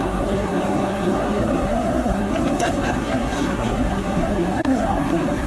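Four Wright R-1820 Cyclone radial engines of a B-17G Flying Fortress running at low power as it taxis, a steady low drone.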